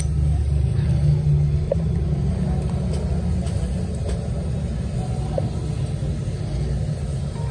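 A running engine gives a steady low rumble, with a few faint light clicks on top.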